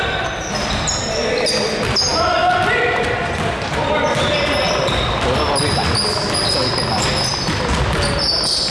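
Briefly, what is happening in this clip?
Pickup basketball game on a gym's hardwood floor: a ball bouncing, short high sneaker squeaks, and players' indistinct shouts and chatter, all echoing in the large hall.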